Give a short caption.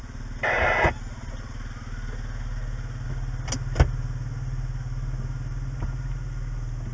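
Jeep Wrangler engine idling, heard from inside the cab as a steady low hum.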